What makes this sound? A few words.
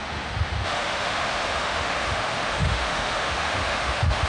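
stream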